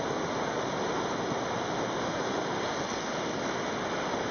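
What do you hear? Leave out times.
Floodwater in a normally trickling creek, risen to around seven feet, rushing and churning over rocks as whitewater. Loud and steady.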